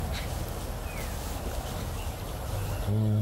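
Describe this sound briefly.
Cattle mooing.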